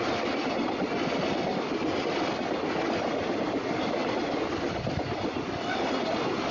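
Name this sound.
freight train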